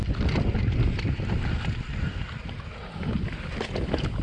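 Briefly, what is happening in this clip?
Wind buffeting an action camera's microphone on a mountain bike ridden along a rough dirt trail, with tyres rumbling over the ground and frequent clicks and knocks from the bike over bumps.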